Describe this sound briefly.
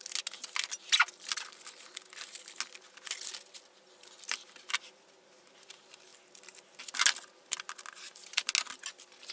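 Paper and hand tools being handled on a cutting mat: sheets of paper rustling, with irregular light clicks and taps as tools are picked up and set down.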